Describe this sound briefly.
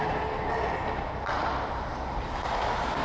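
Steady background noise of a hockey game, with a handful of short sharp knocks from sticks striking.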